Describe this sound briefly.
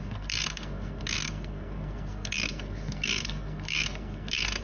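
Socket ratchet on an extension clicking in short bursts as its handle is swung back on each stroke to unscrew a drain plug.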